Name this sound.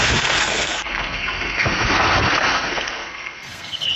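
pigeon wings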